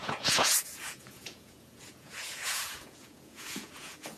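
Handling noise from a handheld phone: a loud, brief bump on the microphone about half a second in, then faint rustling and a few soft ticks.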